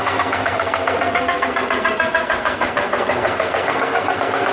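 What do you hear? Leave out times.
Société Française Vierzon 402 tractor's single-cylinder two-stroke semi-diesel engine running with its characteristic 'poum poum poum' beat as the tractor is driven.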